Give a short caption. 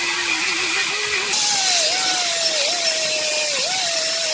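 Hand-held pneumatic cut-off wheel cutting through a steel truck frame rail.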